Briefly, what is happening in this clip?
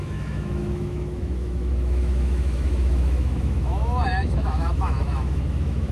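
Bus engine running steadily with a continuous low drone and road noise.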